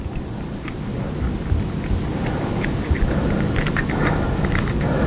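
Small irregular clicks and scrapes of a metal key turning the threaded screw of a Glock 17 CO2 magazine, screwing it down onto a 12-gram CO2 cartridge, with soft hand-handling rustle.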